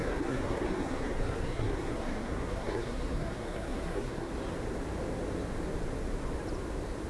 Heslerton, UK - Avro Vulcan
One of the last flights of the Avro Vulcan ... flew over head ... heading up the North East coast ... parabolic reflector ...